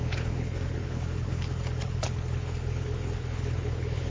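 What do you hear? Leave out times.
2008 Pontiac G8 GT's 6.0-litre L76 V8 starting up through a Magnaflow cat-back exhaust.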